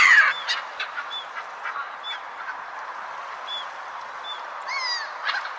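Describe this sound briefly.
A flock of gulls calling, many short overlapping calls, over a steady rushing noise. A few louder bursts of noise cut through.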